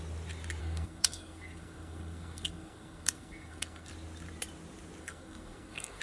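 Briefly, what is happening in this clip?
Eggs cracked open one after another with a kitchen knife: sharp, irregular taps of the steel blade on eggshell. Birds chirp in the background.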